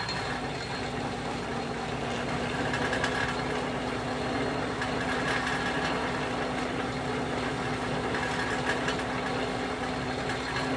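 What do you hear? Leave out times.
Atlas metal lathe running as a drill in the tailstock is fed into the spinning workpiece: a steady machine hum.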